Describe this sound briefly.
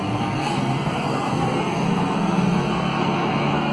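An engine running, its low hum shifting up and down in pitch, over a steady rushing noise.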